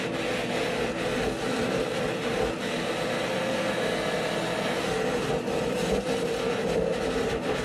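A lathe running steadily while a flat steel scraper held on the tool rest shaves a spinning pink foam blank, making a continuous rasping scrape.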